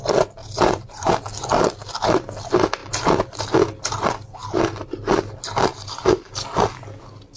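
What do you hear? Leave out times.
Close-miked biting and chewing of sweet ice frozen with honey.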